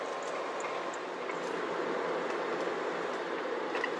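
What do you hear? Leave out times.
Steady road and running noise of a moving kei van.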